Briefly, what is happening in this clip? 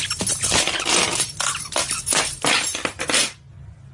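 Rapid, irregular clicking and clinking as a small parrot scrambles and plays on a hard wooden floor.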